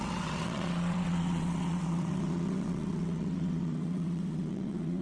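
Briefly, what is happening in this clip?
Diesel multiple unit running past at speed: a steady low engine hum under the rush of wheels on rail.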